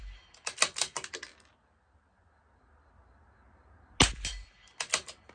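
CZ 457 LRP .22 LR bolt-action rifle firing two shots about four and a half seconds apart. After each shot comes a quick run of sharp clicks as the bolt is worked to eject the case and chamber the next round.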